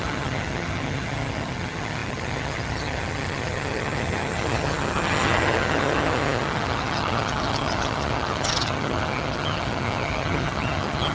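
Outdoor road traffic: a motor vehicle passes, loudest about four and a half to five and a half seconds in, over a steady low rumble that drops away about six and a half seconds in.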